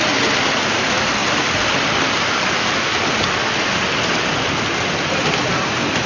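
Toy trains running on a model railway layout, giving a steady, even rumble and hiss of wheels on track.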